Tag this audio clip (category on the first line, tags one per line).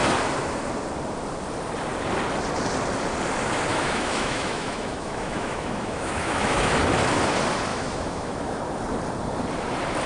Soundscapes > Nature
ambience
beach
field-recording
northern-sea
sea
water
waves